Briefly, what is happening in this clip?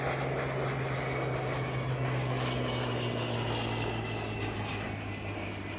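Four Wright Cyclone radial engines of a Boeing B-17 Flying Fortress droning as the bomber flies low on landing approach.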